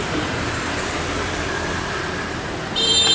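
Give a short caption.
Steady street traffic noise.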